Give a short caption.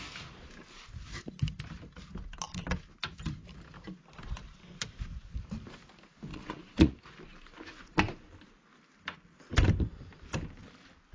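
Handling noise from a carried camera.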